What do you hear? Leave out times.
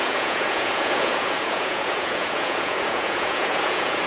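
Steady, unbroken wash of ocean surf breaking on a sandy beach.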